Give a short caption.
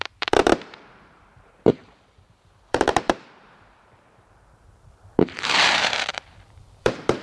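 A 500-gram fireworks cake firing its last volleys: sharp reports, some in quick clusters, and two stretches of dense crackling from crackle bursts.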